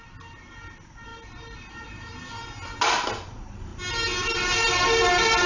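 A road vehicle's horn sounding, faint at first and swelling to a loud, held tone from about four seconds in, with a short burst of hiss about three seconds in.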